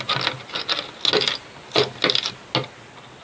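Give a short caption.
A screwdriver clicking and scraping on the small screws of a laptop's CPU heatsink and fan assembly, in irregular bursts of ticks and light metallic rattles.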